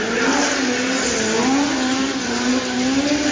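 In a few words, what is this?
engine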